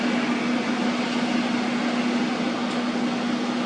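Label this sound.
machinery hum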